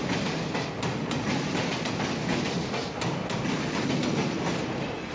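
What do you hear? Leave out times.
Steel wheels of a passing Indian Railways passenger train's coaches clattering loudly over a crossover's points and crossings.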